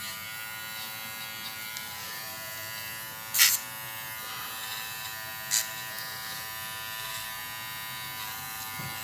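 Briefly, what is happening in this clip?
Cordless pet finishing clipper running steadily as it trims the fur around a poodle's paw pads, with a few short clicks along the way.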